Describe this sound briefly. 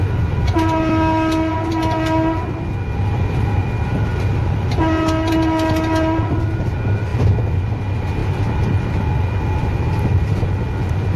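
Train running, heard from the driver's cab.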